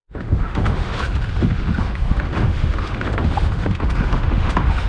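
Wind rumbling on the microphone over water splashing around a kayak, with many small clicks and knocks throughout; the sound drops out briefly right at the start.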